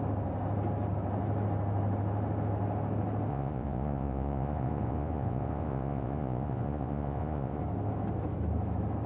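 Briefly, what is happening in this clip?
Heavy dump truck's engine running steadily under way, heard from inside the cab as a steady low drone.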